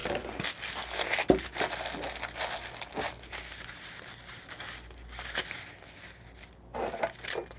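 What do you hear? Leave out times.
Corrugated cardboard and paper packaging rustling and crinkling on and off as hands unwrap a ceramic cup.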